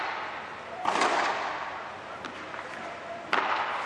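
Padel rally: a ball struck back and forth with rackets, several sharp hits a second or so apart, each ringing briefly in the enclosed glass-walled court.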